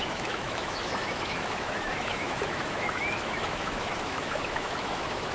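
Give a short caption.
Mountain river water running steadily, an even rush with no let-up, and a few faint bird chirps above it.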